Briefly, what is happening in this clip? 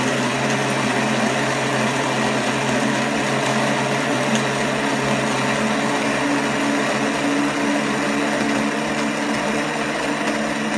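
Titus coffee grinder starting up and running steadily, its electric motor humming while the burrs grind coffee beans into a portafilter.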